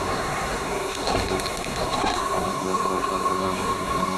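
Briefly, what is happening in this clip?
Muddy water sloshing as a man wades and works among plastic sheeting in a shallow pool.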